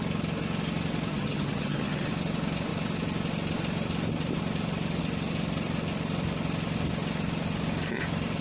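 Saturn Ion's engine idling steadily, heard from inside the cabin, with a short faint sound about eight seconds in.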